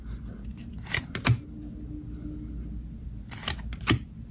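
Donruss football trading cards being flipped through by hand, the card stock giving a few short, sharp snaps and slides as cards come off the stack. A faint steady hum lies underneath.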